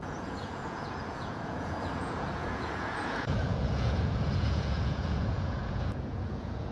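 Outdoor street ambience of road traffic: a steady rush that grows louder, then, after a cut about three and a half seconds in, a heavier low rumble.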